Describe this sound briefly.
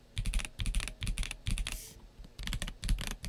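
Typing on a GMK67 mechanical keyboard with Gateron Yellow Pro linear switches and NuPhy Halo KOP-profile PBT keycaps.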